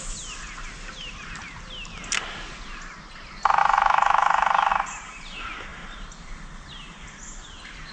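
Birds calling in short falling chirps throughout, with a single click about two seconds in. A spinning fishing reel is cranked with a loud whir lasting about a second and a half, starting and stopping abruptly near the middle.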